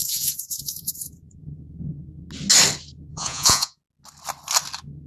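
Stack of thin round crackers handled against clear plastic: a dry rustle at first, then a series of crisp clicks and taps as the crackers and the plastic container knock together.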